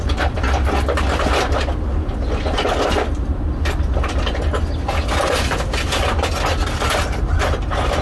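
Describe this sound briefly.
Scattered clicks and knocks of something being handled, over a low steady hum.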